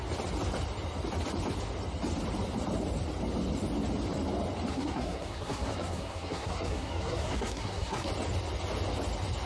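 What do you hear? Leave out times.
Model trains (DF4D locomotives hauling long strings of passenger cars) rolling along the track with a steady rumble and clatter of wheels.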